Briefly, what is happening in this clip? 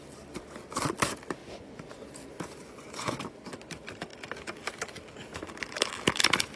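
Toy-car blister pack being opened by hand: cardboard backing tearing and the clear plastic bubble crinkling, in irregular rips and crackles.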